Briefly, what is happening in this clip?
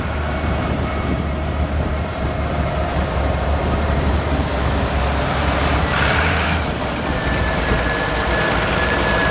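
Six-cylinder diesel engine of a 1979 Massey Ferguson 2675 tractor running steadily as the tractor is driven about.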